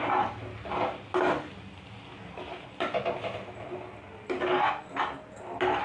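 Metal slotted spatula scraping and clattering against a kadai as mashed potato filling is stirred and mixed, in an irregular series of strokes.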